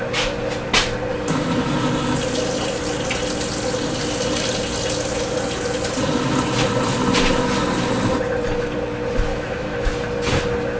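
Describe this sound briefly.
Steady electric hum with water bubbling, from an air pump aerating the brine shrimp egg and bleach mixture.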